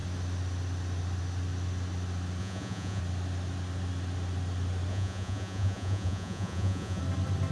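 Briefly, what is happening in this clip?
Airliner cabin noise in flight: a steady drone with a constant low hum.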